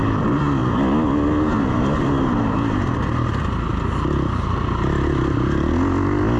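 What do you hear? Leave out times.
KTM 350 SX-F's single-cylinder four-stroke engine under hard riding.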